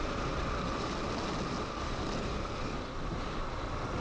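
Wind rushing over a helmet-mounted camera's microphone on a moving Yamaha Lander 250 motorcycle, with its single-cylinder engine running under the steady rush.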